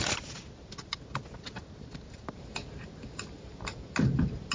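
Packaging crinkling briefly at the start, then scattered small clicks and taps as a replacement metal belt clip is handled and fitted onto the plastic housing of a wireless in-ear monitor bodypack receiver, with a louder clack about four seconds in.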